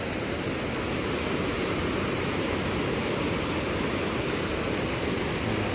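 Muddy water rushing and churning over a rocky weir below a dam, a steady even rush with no breaks.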